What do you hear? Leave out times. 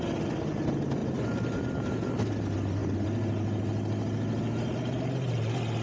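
Off-road vehicle engine running while driving over sand dunes, its pitch rising and falling with the throttle.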